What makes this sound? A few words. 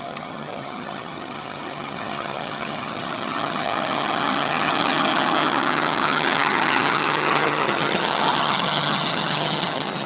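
steam locomotive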